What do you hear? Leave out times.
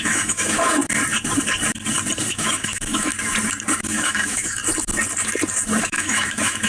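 Close-miked eating sounds: wet chewing and mouth smacks, with fingers squishing and mixing rice and curry on a plate. Irregular small clicks and squelches throughout.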